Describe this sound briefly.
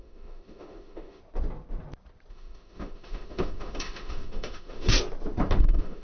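Scattered knocks, thuds and scuffling of people moving fast through a house.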